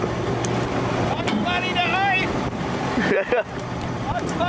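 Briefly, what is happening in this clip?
Excited, unintelligible voices shouting and calling out.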